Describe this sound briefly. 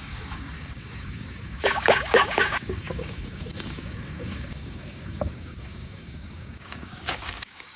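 A steady high hiss of the creekside woods runs under most of it, broken by a few sharp clicks and taps of kitchen tools.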